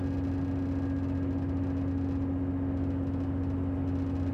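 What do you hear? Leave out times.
Class 168 Turbostar diesel multiple unit accelerating, heard from inside the passenger saloon: its underfloor MTU six-cylinder diesel engine runs hard with a steady droning tone.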